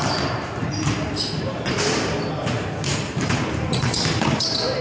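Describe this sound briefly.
Basketballs being dribbled on a hardwood gym floor, repeated bounces echoing in a large hall, with voices in the background.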